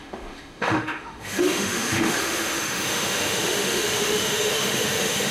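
Kitchen tap running into a watering can, a steady rush of water filling it, with a faint tone that rises slightly as the can fills; the flow starts after a few knocks and cuts off sharply near the end.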